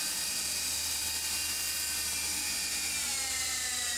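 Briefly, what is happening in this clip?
Scale-model Lift-Jet VTOL flier hovering on its rotor: a steady high motor-and-propeller whine.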